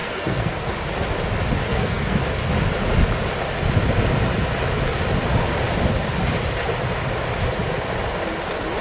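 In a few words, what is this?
wind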